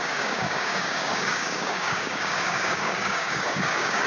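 Plastic jet sleds dragged over snow and ice, a steady scraping hiss.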